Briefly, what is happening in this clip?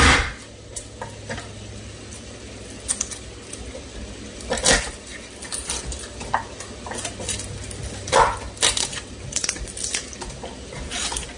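Kitchen knife work on a wooden cutting board.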